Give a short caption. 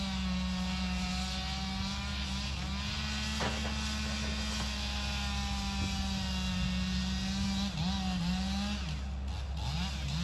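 Tracked excavator's diesel engine running steadily at high revs while its log grapple lifts and swings logs.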